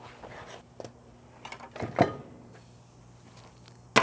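Plastic side-release buckles on a canvas knife roll being unclipped and the canvas handled: a few sharp clicks and rustles. Near the end comes a louder sharp knock as the roll of knives is laid open on a wooden table.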